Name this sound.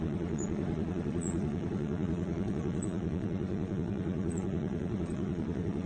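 marmoset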